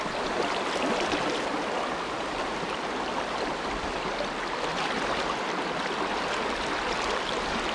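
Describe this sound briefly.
Fast-flowing river current rushing steadily around a wading angler.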